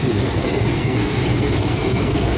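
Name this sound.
river water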